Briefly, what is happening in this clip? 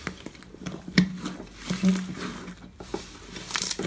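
Slime being squeezed, pressed and pulled apart by hand, with irregular sticky crackles and squelches.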